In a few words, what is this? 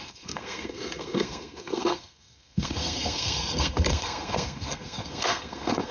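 cardboard box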